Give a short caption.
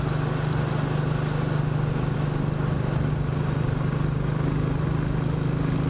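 Royal Enfield Classic 350's single-cylinder engine running steadily while riding, through a Hitchcock's de-cat exhaust pipe, its note holding almost level throughout.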